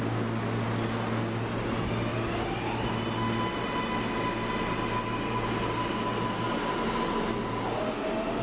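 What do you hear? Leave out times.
New York subway train on the L line pulling out of an underground station.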